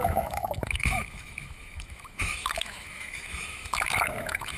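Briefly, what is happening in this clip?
Action camera in its waterproof housing moving underwater, with muffled sloshing and gurgling.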